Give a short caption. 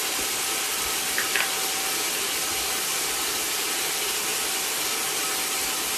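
Chayote and meat sizzling in a hot wok, stirred with a spatula.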